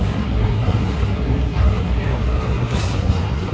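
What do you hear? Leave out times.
SUV driving past on the road, a steady low rumble of engine and tyres.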